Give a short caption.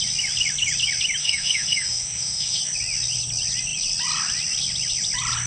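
Distant wild turkeys gobbling.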